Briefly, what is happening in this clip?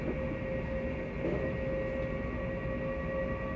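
Passenger train running, heard from inside the carriage: a steady rumble of wheels and running gear, with several held tones that drift slowly in pitch. A few sharp knocks or rattles come through now and then.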